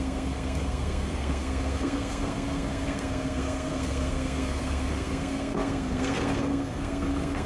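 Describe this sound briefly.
Komatsu PC130 hydraulic excavator's diesel engine running steadily under digging load, its pitch shifting slightly as the hydraulics work.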